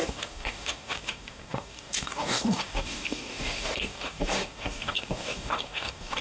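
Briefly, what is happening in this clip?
Close-up eating sounds of a man chewing and biting food, with many small wet clicks and a few louder crunchy bites.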